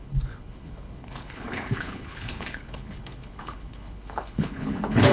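Scattered small clicks, knocks and rustles of objects being handled and moved about, with a louder noise near the end.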